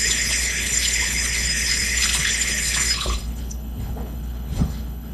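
Kitchen tap running steadily as hands are washed under it; the water is shut off about three seconds in, and a soft knock follows a moment later.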